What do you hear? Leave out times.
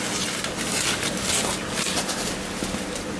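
Irregular light taps, clicks and short scuffles of animals moving about, over a faint steady hum.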